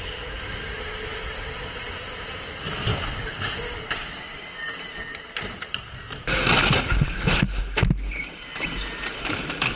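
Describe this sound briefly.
Electric go-kart motor whining, its pitch rising and falling with speed, over steady tyre and running noise.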